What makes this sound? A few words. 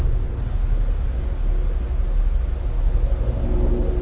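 wind chime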